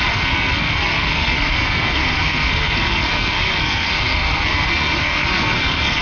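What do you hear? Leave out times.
Yamaha WR250X's single-cylinder four-stroke engine running while under way, with wind noise over the microphone.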